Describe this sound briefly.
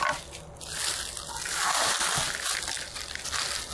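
Cardboard box and plastic and bubble-wrap packaging rustling and crinkling as wrapped parts are lifted out, in stretches, with a few sharp knocks.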